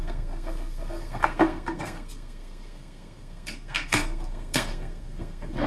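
Scattered sharp clicks and light knocks as small screws are worked out of the rear of a Sony CMT-CP33MD hi-fi unit's case by hand and screwdriver, about half a dozen spread over the few seconds.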